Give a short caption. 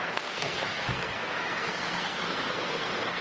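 Ice hockey play in an indoor rink: skate blades scraping and carving the ice, with the odd stick knock, over a steady hiss of the hall.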